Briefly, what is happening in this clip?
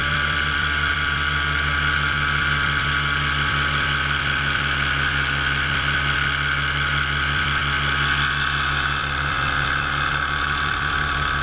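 Top 80 single-cylinder two-stroke paramotor engine and propeller running in flight, heard close from the frame.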